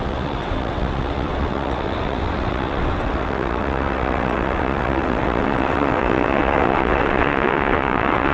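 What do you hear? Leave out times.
Jet airliner engines on take-off.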